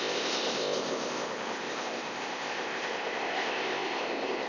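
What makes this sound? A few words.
freight train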